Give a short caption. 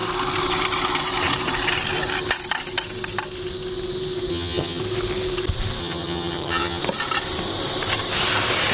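Ski lift machinery running with a steady hum, amid scattered clicks and the scrape of skis on snow.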